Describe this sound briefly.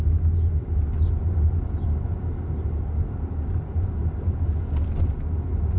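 Steady low road and tyre rumble inside the cabin of a moving Jaguar I-Pace electric car.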